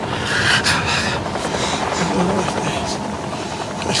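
A badly wounded man's laboured breathing and faint murmured sounds over a steady background hiss.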